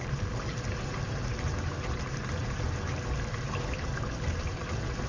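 Tomato and yogurt curry gravy bubbling steadily at a simmer in a steel pot.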